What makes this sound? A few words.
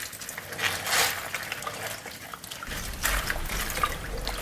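water splashing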